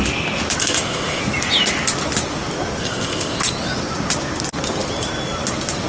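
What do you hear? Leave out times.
Scattered sharp clicks of a curved sickle blade cutting and peeling garlic cloves over a metal bowl, with small birds chirping now and then.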